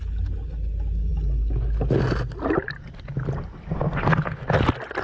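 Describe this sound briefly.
Water sloshing and gurgling around a camera held at the surface, over a steady low rumble.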